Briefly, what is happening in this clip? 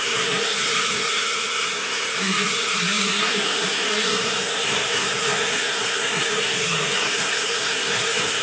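Electric angle grinder running steadily, its disc working against a stainless steel wire.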